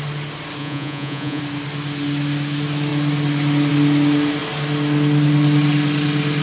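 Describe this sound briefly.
A Honda 270 cc, 8.5 hp single-cylinder engine running steadily at a distance, a low pitched hum that grows louder and fainter as the machine moves along the yard.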